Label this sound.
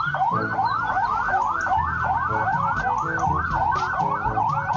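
siren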